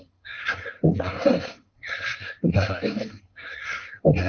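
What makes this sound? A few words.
breathing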